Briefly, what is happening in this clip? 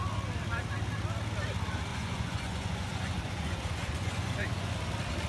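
Vintage tractor engine running slowly at a low, steady drone as it drives past close by, with people talking in the crowd.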